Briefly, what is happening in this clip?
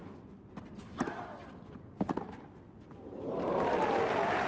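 A tennis rally.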